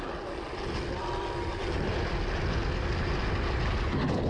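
Wind rushing over the rider's action-camera microphone and mountain-bike tyres rolling down plastic ski-slope matting, a steady rush that grows louder as speed builds toward the jump.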